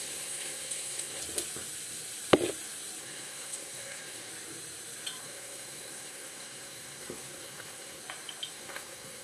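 Cumin seeds (jeera) sizzling in hot oil in a kadhai: a steady hiss that slowly dies down, with scattered small pops and one sharp crackle about two and a half seconds in.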